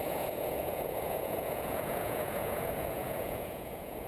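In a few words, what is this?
wind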